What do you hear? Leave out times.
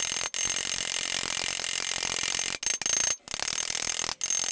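Rapid, continuous tapping of a ball-peen hammer peening nail rivets on a sheet-steel helmet over an anvil, the steel ringing high with each blow.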